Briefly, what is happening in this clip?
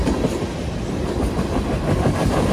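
Freight train of tank cars rolling past, steel wheels clattering over rail joints in a continuous clickety-clack.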